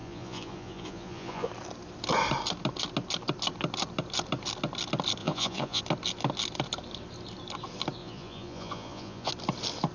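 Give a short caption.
Quick runs of light clicking from a Rain Bird 100-HV plastic sprinkler valve being worked by hand at its solenoid.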